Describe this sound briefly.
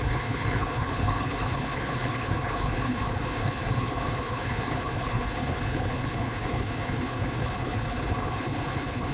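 Steady rushing airflow noise inside the cockpit of a Duo Discus two-seat glider flying fast, with no engine running.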